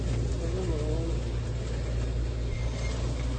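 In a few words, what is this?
mechanical hum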